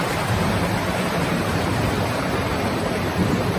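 Water gushing from a burst pipe and spraying across a flooded floor: a steady rushing hiss.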